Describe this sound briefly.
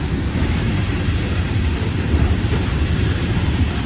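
CSX freight train cars rolling past on the rails.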